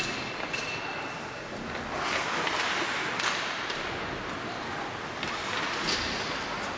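Ice hockey play in an indoor rink: a steady wash of skates on ice and arena noise, with several sharp clacks of sticks and puck spread through it.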